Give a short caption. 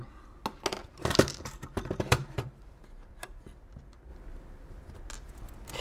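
Small clicks and light clatters of screws, a precision screwdriver and modem parts being handled and put down by gloved hands.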